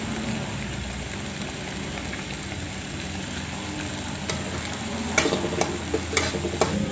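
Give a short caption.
Spice paste sizzling as it fries in oil in a wok, with the clicks and scrapes of it being stirred.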